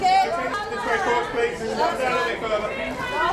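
Several people talking at once: overlapping voices and chatter, with no single voice standing out.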